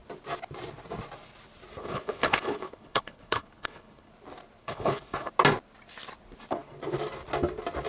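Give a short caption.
Clear acrylic makeup drawer being handled, wiped with a cloth and refilled with highlighter compacts: irregular sharp clicks and clacks of plastic compacts and acrylic knocking together, with short stretches of cloth rubbing in between.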